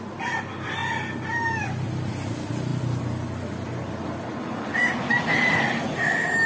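A rooster crowing twice, each crow a few short syllables ending on a long, falling note, with a low rumble between the two crows.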